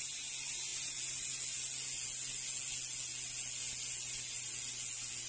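Three-pawl RT freehub on a mountain-bike rear hub coasting on a repair stand, its pawls clicking against the ratchet so fast that they merge into one loud, steady, high buzz, the so-called 'cricket' sound.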